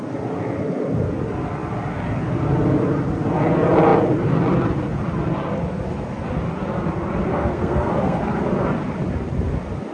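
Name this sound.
jet engine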